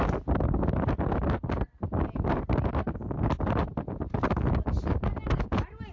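Wind buffeting the phone's microphone in loud, uneven gusts, with a brief lull about one and a half seconds in.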